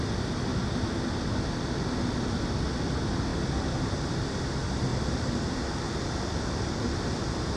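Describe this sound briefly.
Steady city ambience.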